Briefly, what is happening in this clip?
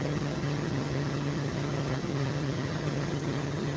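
Car cabin noise: a steady low hum with an even rush of air from the running car and its ventilation fan.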